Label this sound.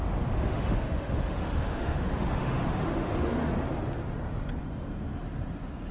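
road traffic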